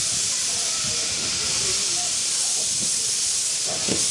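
Miniature 15-inch-gauge steam locomotive venting steam with a loud, steady hiss.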